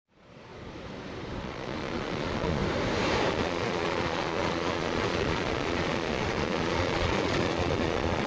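Ocean surf breaking and washing over rocks, a steady rushing wash that fades in at the start, swells louder with surges in the middle, and eases off near the end.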